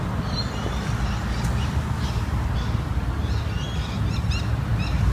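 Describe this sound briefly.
Small birds chirping in quick short notes, over a steady low rumble.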